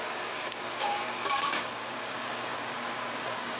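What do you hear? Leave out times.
Steady rushing hiss of a steamer pot on the boil, steaming a rice cake.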